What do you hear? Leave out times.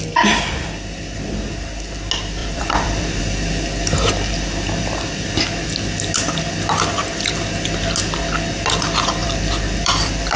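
A person chewing boiled corn on the cob close to the microphone: quiet mouth and chewing sounds with about a dozen short, sharp clicks scattered unevenly through it.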